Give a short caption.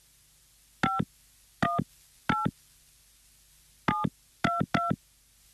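Phone keypad tones as a number is dialled: about a dozen short two-note beeps, some in quick runs of three or four and some single.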